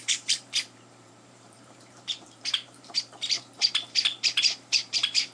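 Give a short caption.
Java sparrow chicks giving begging calls at feeding time: a fast, continuous run of short high chirps.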